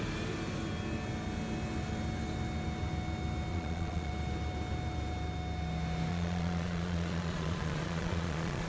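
Small single-engine propeller plane heard from inside the cockpit in flight: the piston engine and propeller run steadily under a rush of air, the engine note shifting to a different pitch about halfway through.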